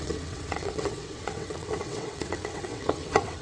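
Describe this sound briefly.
Chopped vegetables dropped into hot fried masala in a pressure cooker, sizzling, with a series of sharp clicks and knocks as the pieces and the metal plate hit the pot.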